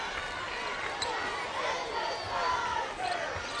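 Live basketball court sound: a basketball being dribbled on a hardwood floor over a murmuring arena crowd, with short sliding squeaks scattered through it.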